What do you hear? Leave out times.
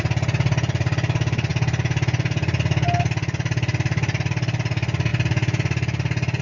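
A small engine running steadily with a fast, even chugging beat.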